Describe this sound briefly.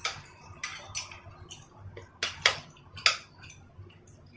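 Eating sounds: chewing and mouth smacks on boiled dumplings, with scattered clicks of wooden chopsticks against the plate and sauce bowl, over a low steady hum.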